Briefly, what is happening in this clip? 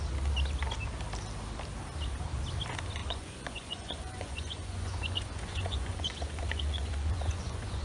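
Ducklings and chicks peeping faintly as they feed: many short high chirps scattered throughout, with a couple of lower calls, over a steady low rumble.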